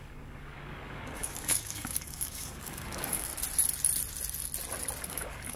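A ball prop covered in small shiny beads clinks and jingles as it is lifted out of a metal bowl and turned in the hands. The light, high-pitched clicking starts about one and a half seconds in and goes on until near the end.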